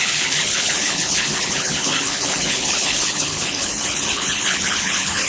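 Handheld shower head spraying a steady stream of water onto a puppy's coat and the bathtub floor.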